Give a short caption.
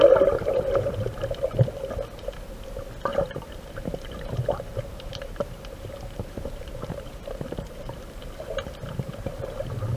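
Underwater sound picked up through a camera housing: a loud, muffled bubbling rumble with a steady hum.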